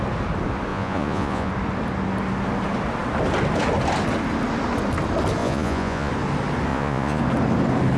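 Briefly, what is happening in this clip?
Road traffic at a railroad crossing: cars and trucks running and passing.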